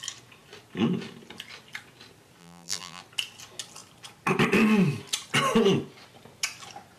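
Close-up chewing of a bite of crisp Persian cucumber: wet crunching and small mouth clicks, with a few drawn-out hummed vocal sounds that waver up and down in pitch, the loudest about four and a half and five and a half seconds in.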